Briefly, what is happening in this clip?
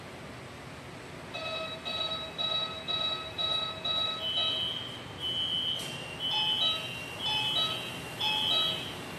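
Metro train door-closing warning on a Shenzhen Metro Line 11 train.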